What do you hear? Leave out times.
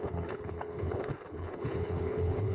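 Yamaha 20 hp outboard motor running under way, a steady drone that wavers and dips a few times, with wind rushing over the microphone.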